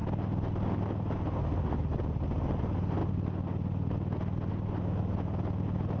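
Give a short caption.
Harley-Davidson V-Rod Muscle's liquid-cooled Revolution V-twin running steadily at cruising speed, with wind noise on a helmet-mounted microphone.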